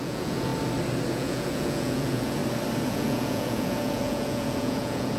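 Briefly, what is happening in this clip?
Electric locomotives standing at a platform with their machinery running steadily.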